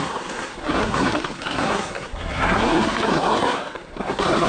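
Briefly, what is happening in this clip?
Head alpine skis carving turns on a packed, groomed snow piste.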